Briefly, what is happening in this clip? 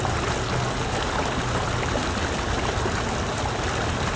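Steady rushing of flowing river water: an even hiss with no distinct events.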